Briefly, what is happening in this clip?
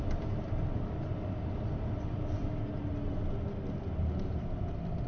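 Cabin running sound of an Isuzu Erga CNG (compressed natural gas) city bus.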